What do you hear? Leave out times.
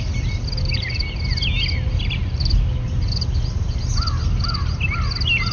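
Insects chirping in a fast, even pulse, with birds calling in short chirps and whistles over it, and a low rumble underneath.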